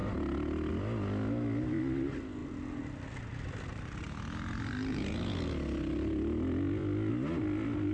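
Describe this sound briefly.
Motocross dirt bike engine under hard riding, revving up and dropping off over and over as the rider accelerates, shifts and rolls off around the track.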